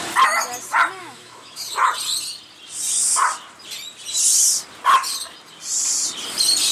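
A small dog barking in short, sharp single barks, about five of them spaced a second or more apart, with a few one-second bursts of hiss in between.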